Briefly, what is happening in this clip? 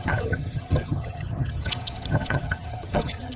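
Scattered light clicks and taps of multimeter probe tips being placed on the pins of a furnace control board, with a faint steady thin tone underneath.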